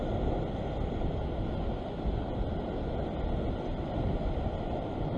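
Rough ocean surf washing over a rock ledge, with wind buffeting the microphone: a steady rushing noise that is heaviest in the low end.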